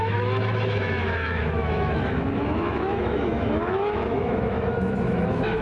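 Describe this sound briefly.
Several mini sprint race car engines revving up and easing off as they lap the track. Their pitches rise and fall and cross over one another.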